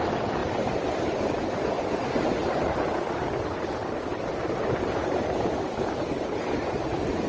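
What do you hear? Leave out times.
Waves breaking and washing up a sandy beach: a steady rush of surf.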